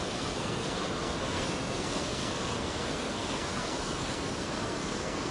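Sea surf rushing and washing in a steady noise, with wind buffeting the microphone.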